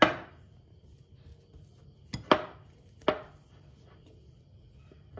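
Steel fork mashing a boiled potato mixture in a glass bowl, the tines knocking against the glass a few times: once just after the start, twice in quick succession about two and a half seconds in, again after three seconds, and faintly near the end.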